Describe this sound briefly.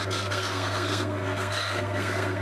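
A turning chisel cutting a spinning African padauk handle on a wood lathe: a continuous scraping, shaving hiss over the steady hum of the lathe motor.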